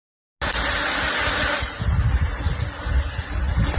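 Honeybees buzzing as they fly around the entrance of a swarm bait hive. The sound starts about half a second in, and a low uneven rumble joins it from about two seconds in.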